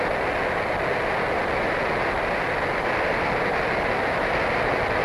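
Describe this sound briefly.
Steady din of textile-mill machinery, a dense, even rushing clatter of many power looms running together with no single beat standing out.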